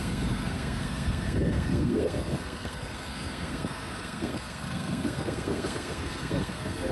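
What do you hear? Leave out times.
Tracked demolition excavator's diesel engine running.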